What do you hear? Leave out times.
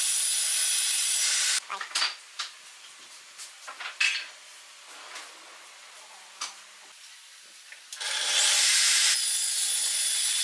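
Light taps and clicks of hands working a stop block on a wooden crosscut-sled fence.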